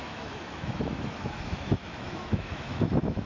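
Cessna Citation Excel business jet's rear-mounted turbofans giving a steady rushing noise as it rolls along the runway, with gusts of wind buffeting the microphone in short low thumps.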